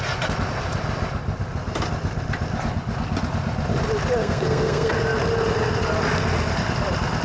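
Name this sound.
motorcycle engine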